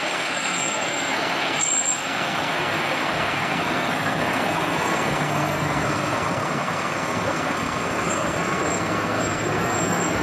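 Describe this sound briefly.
Diesel engines of fire trucks running as the ladder trucks roll slowly past, a steady loud drone with a low engine hum.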